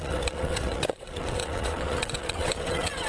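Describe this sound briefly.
Wind rush and road noise on a road bicycle's handlebar-mounted camera, riding in a racing pack, with a steady hum and many scattered clicks and rattles.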